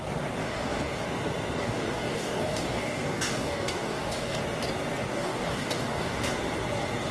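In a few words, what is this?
machine noise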